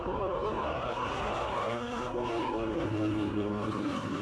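A motor engine revving, its pitch climbing over the first second and a half and then holding high over a low steady hum.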